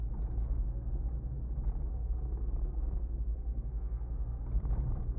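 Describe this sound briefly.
Car driving, its engine and tyre noise heard from inside the cabin as a steady low rumble.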